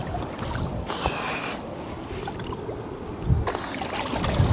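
Shallow sea water sloshing and splashing around wading legs as a small yellow underwater drone is reached and grabbed by its handle, with a steadier rush of water from about three and a half seconds in.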